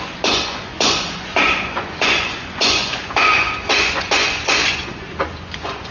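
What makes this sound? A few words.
striking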